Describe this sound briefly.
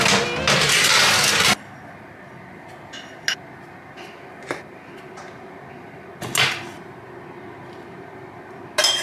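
Kitchen handling sounds of bowls, a steel saucepan and utensils.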